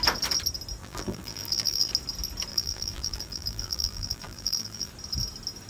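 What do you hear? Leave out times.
Insects chirring in a steady, high, pulsing trill.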